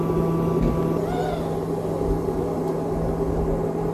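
A steady low hum, with a soft tap just under a second in and a faint, short call that rises and falls about one and a half seconds in.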